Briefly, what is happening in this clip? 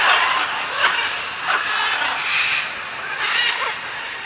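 Night-time animal calls.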